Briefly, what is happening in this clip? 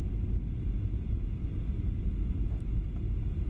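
Steady low rumble of engine and airflow noise inside the cabin of a Boeing 737-800 airliner descending on approach, heard from a window seat over the wing.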